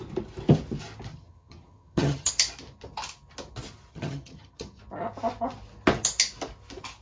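Irregular sharp taps and clicks, some in quick pairs, around a chicken-training board with push buttons as an Orpington hen is handled on it, over a faint steady hum.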